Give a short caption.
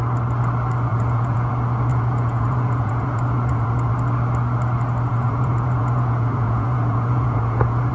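A steady low mechanical drone that does not change, with faint light ticking above it. The uploader notes that it is not a chainsaw.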